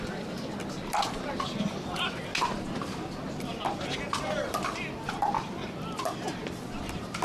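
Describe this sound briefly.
Pickleball paddles striking a plastic ball in a rally.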